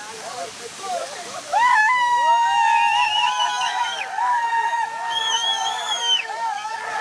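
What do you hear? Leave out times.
Waterfall water rushing and splashing over rock.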